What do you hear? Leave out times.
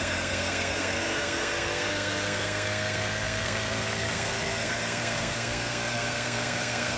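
Four-stroke motorized bicycle engine running under load while riding.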